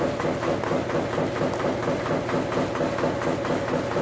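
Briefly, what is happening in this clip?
Sawdust briquetting machine running.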